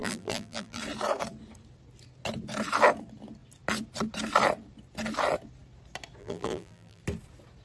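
A spoon scraping crushed peanuts out of a clay mortar in a series of short, irregular rasping strokes, the last one near the end.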